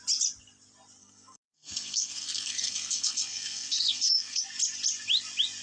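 Caged male crimson sunbird (kolibri ninja) singing: after a single high note and a short gap, it starts about two seconds in on a rapid run of thin, high chirps and short downward-sweeping notes.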